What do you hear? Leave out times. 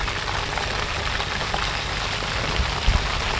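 A whole pomfret deep-frying in a pan of hot oil: a steady dense sizzle full of small crackles and pops, over a low rumble.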